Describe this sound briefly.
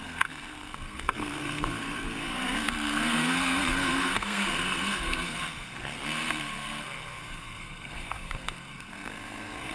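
KTM EXC-F 250 single-cylinder four-stroke dirt bike engine under riding load, its pitch climbing and dropping again and again with throttle and gear changes, with a few sharp knocks from the bike over bumps.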